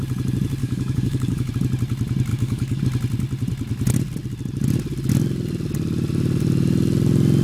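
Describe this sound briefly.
Yamaha Virago V-twin motorcycle with a fishtail muffler and flex pipe firing up and idling.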